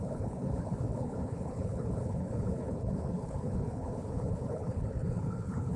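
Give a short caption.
Car heater blower fan running on full, a steady rush of air inside the car cabin.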